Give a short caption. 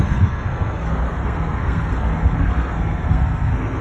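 Wind rumbling on a phone microphone outdoors.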